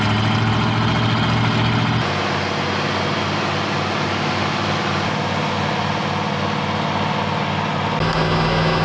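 Old pickup truck's engine idling just after a cold start: a fast idle at first, dropping to a lower, quieter idle about two seconds in, then louder again near the end.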